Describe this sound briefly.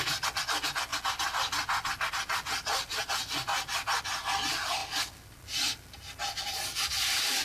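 Fingers rubbing dried masking fluid off cold-pressed watercolour paper.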